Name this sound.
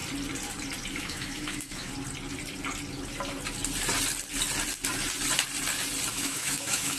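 frying food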